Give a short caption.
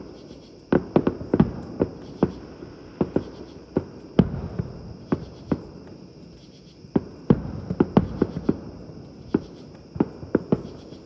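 Distant aerial fireworks bursting.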